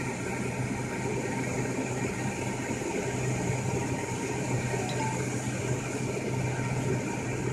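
Electrodynamic shaker of a vibration test system running, driving its horizontal slip table: a steady low hum over a constant noise.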